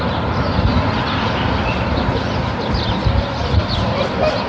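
Outdoor background noise with faint bird chirps, and a few low thumps, the loudest near the end.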